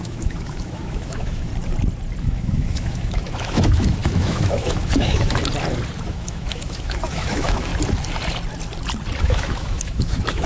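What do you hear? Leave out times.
Double-bladed kayak paddle dipping and splashing in the water stroke after stroke, with a steady low wind rumble on the microphone.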